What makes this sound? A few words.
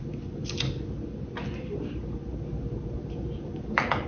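handling clicks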